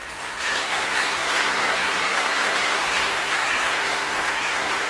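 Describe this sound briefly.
The last piano chord dies away.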